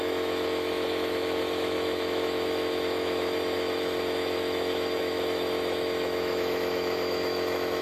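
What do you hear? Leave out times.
Sevylor 12V 15 PSI high-pressure electric air pump running with a steady motor drone, inflating an inflatable kayak's drop-stitch floor toward 7 psi.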